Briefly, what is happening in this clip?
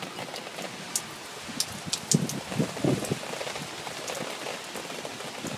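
Steady rain falling, an even hiss with scattered sharp ticks of drops striking nearby.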